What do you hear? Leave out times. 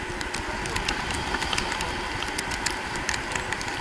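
Steady rush of airflow over an action camera's microphone during a tandem paraglider flight, with a constant scatter of small crackles and ticks.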